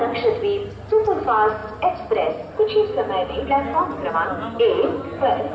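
Railway station public address announcement: a woman's voice reading out a train arrival in a language other than English.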